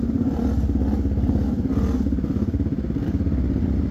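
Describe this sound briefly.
Can-Am Outlander 570 ATV's V-twin engine revving up and down as it churns through deep mud and water, with mud splashing and clattering over it.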